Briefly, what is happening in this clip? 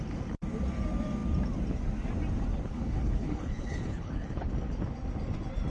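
Wind buffeting a bike-mounted camera's microphone while riding at race speed in a pack.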